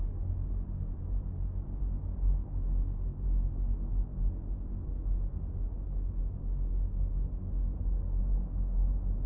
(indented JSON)
{
  "title": "Vila Franca de Xira, Portugal - tube resonance",
  "date": "2008-04-08 15:56:00",
  "description": "recorded with the microphone inside a ventilation tube while the train passes by. Recorder: M-Audio Microtrack + Canford Audio stereo preamp + hypercardioid AKG blue line mic.",
  "latitude": "38.95",
  "longitude": "-8.99",
  "timezone": "Europe/Lisbon"
}